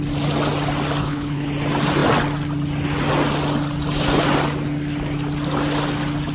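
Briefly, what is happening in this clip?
Steady low hum of a boat engine over the lake.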